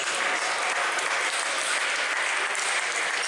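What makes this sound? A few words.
applause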